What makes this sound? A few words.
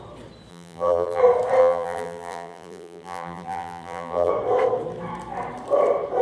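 dog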